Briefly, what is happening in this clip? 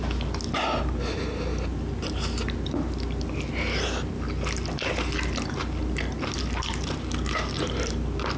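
A person chewing mouthfuls of spicy stir-fried octopus (nakji bokkeum), with many scattered sharp clicks throughout.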